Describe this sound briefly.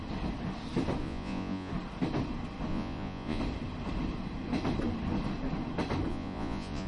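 KiHa 32 diesel railcar running along the track: a steady diesel drone.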